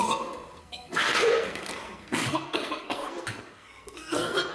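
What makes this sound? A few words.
cough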